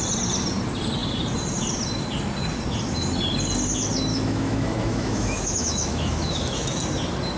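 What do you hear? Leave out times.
Small songbirds chirping and twittering in quick high calls throughout.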